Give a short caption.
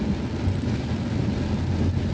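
Heavy rain beating on a car's roof and windshield, heard from inside the cabin, as a steady loud hiss. The car's engine and road noise hum steadily underneath.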